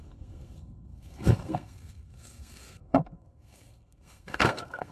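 Several separate dull knocks and thuds: two close together about one and a half seconds in, a single sharp knock a little after three seconds, and a louder cluster of knocks near the end.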